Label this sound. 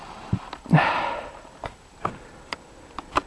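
breathing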